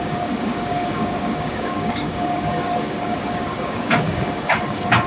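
Steady mechanical background noise with a constant faint whine, and three sharp clicks about three and a half to four and a half seconds in.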